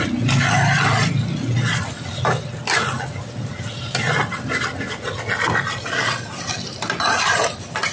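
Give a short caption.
A metal spatula stirring and scraping around a kadai of lote (Bombay duck) fish in onion-tomato masala, in irregular strokes. The fish is being cooked down in the masala until it softens and its bones come loose.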